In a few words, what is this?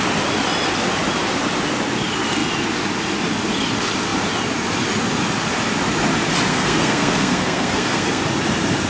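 boat engine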